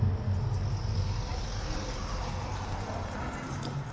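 A tram running: a steady low drone with street noise over it, easing off near the end.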